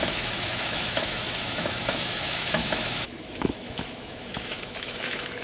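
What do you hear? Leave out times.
Bacon and sausages sizzling on a hot griddle pan, the fat popping now and then.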